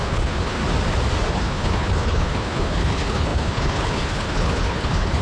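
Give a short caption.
Waterfall, water falling and rushing steadily and evenly.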